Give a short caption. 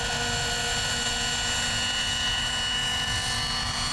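Electric Minicopter Heli-Baby model helicopter, driven by a Plettenberg electric motor, flying: a steady high whine over a low rushing rotor noise, swelling louder several times as it passes close.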